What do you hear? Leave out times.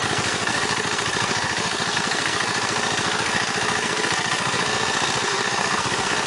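Small engine-driven water pump running steadily with a rapid, even beat, its outlet gushing muddy water onto a fish net.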